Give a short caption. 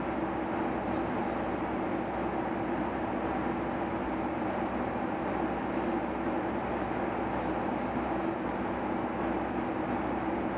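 Steady cabin noise inside a Boeing 757-256 airliner: a constant engine drone and rushing airflow with a low hum, unchanging throughout.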